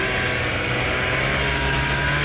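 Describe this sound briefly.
A 1989 Ski-Doo Enticer 340 snowmobile's two-stroke engine running under load in deep powder, its pitch rising and falling again and again as the throttle is worked.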